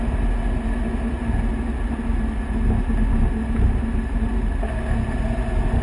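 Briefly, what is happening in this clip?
Road noise from under a moving Toyota Tacoma pickup: front tyre rolling on pavement and air rushing past, over a steady low rumble.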